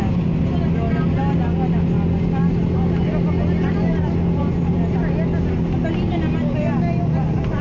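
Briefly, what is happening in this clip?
A steady low engine drone from a motor vehicle on the way to the airport, with people's voices talking over it.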